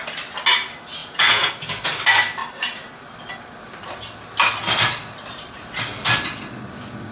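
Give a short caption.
White ceramic bowls and plates clinking against each other and a stainless-steel wire dish rack as they are set in, making a dozen or so sharp, irregular clinks and knocks with short quiet gaps between.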